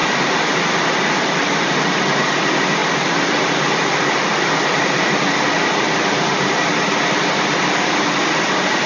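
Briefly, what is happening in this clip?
LeisuWash RL-360 touch-free automatic car wash running its cycle over a car: a steady, loud rushing noise from its spraying or blowing gantry, with a thin steady high whine.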